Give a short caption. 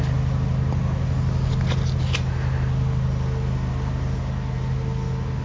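Steady low mechanical hum with a fast, even pulse, like an idling engine.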